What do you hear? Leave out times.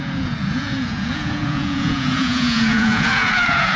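Rage R200RT buggy drifting, heard from trackside: its engine note rises and falls.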